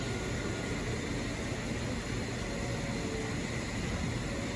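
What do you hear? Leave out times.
New York City subway train running on the express track of an underground station: a steady rumble and rail noise.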